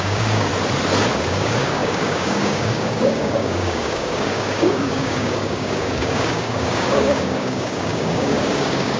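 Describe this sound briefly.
Waves and surf rushing, with wind buffeting the microphone, over the low drone of boat engines.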